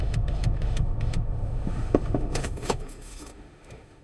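A car's engine idling with a low rumble, under repeated light metallic jingling and clicking that thickens into a burst about two and a half seconds in. The rumble then stops and the sound dies away near the end, as when the engine is switched off.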